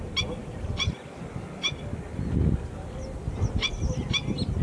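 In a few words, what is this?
flamingo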